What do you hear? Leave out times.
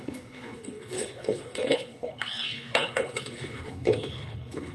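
A wooden spatula scrapes and presses thick ground paste through a steel bowl strainer. It makes irregular scrapes and knocks against the metal.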